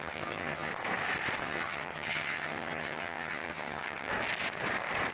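Many firecrackers and fireworks going off at once: a dense, unbroken crackle of pops and bangs.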